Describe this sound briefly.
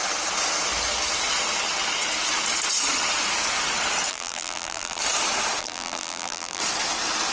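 Jalebi batter deep-frying in hot oil in a kadhai.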